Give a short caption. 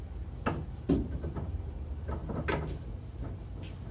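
A new left front CV axle for a Kia Forte clunking and knocking as it is worked into the transmission and turned to line up its splines. There is a handful of separate knocks.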